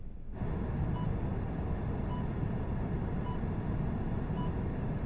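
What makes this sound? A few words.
patient monitor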